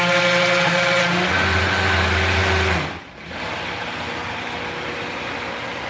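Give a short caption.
High-powered countertop blender blending a thick chocolate avocado mousse.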